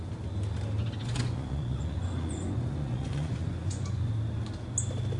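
Garden ambience: a low steady hum, a couple of faint clicks, and a few short high bird chirps near the end.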